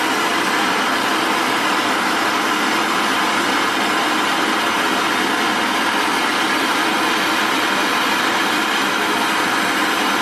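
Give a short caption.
Vortex brazing torch burning MAP-X gas, its flame running with a steady hiss as it is held on a rusted steel part.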